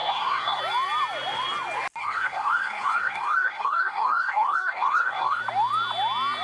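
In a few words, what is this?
siren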